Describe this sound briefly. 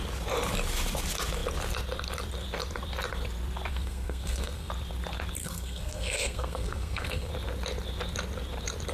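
Close-miked mouth sounds of someone eating hard-boiled eggs dipped in red chili sauce: chewing and biting with frequent sharp clicks, over a steady low hum.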